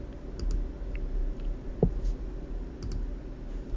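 A few faint, scattered clicks from a computer keyboard and mouse over a low steady hum.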